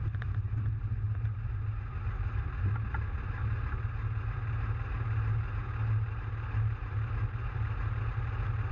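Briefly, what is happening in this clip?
AT-S artillery tractor's 39-litre V12 diesel running steadily as the tracked tractor drives, heard loud from inside the cab, with the rattle of its tracks and running gear over the engine note.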